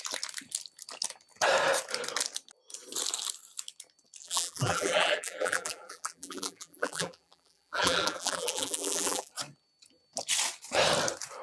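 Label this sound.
mouth eating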